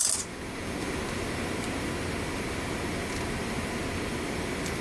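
Steady low rumble of a Great Lakes freighter's machinery heard from inside the ship's bridge, with a short sharp hiss a fraction of a second in.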